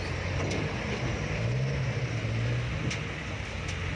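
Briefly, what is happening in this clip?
Jeepney engine running, heard from inside the open passenger cabin, with road traffic around it.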